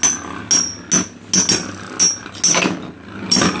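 Two Metal Fight Beyblade tops, Aries and Scorpio, clashing again and again as they spin against each other in a plastic stadium. The heavy hits come as sharp metallic clacks with a brief ring, roughly two a second.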